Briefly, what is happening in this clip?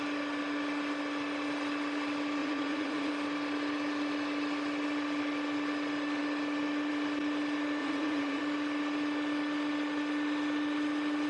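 Electric heat gun switched on.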